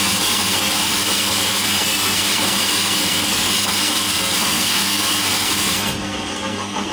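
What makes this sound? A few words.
washing machine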